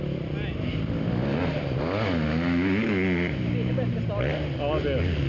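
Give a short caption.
Motocross bike engine running at low speed.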